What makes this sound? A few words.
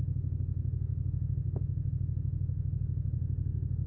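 motorcycle engine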